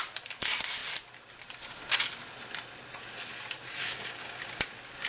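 A paper seasoning packet from a boxed rice mix being handled and shaken out over a skillet of rice. There is crinkling in the first second, then scattered light ticks as the seasoning falls, and one sharp click near the end.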